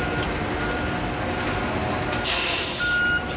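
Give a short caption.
Concrete mixer truck's diesel engine running steadily, with a backup alarm beeping at an even pace.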